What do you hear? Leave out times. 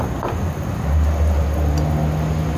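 Boiled eggs being dropped into a pot of simmering coconut-milk curry.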